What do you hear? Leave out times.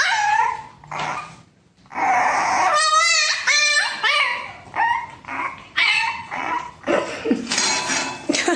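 A French bulldog puppy barking and whining in short high yaps.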